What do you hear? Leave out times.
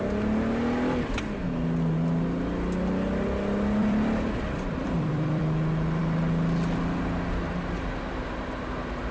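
VW Mk3 GTI VR6 engine through a Jetex aftermarket exhaust, heard from inside the cabin while driving.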